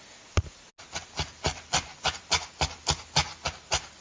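A felting needle stabbing repeatedly through wool into a foam pad: a steady run of short, soft jabs about four a second, starting after a brief gap about a second in.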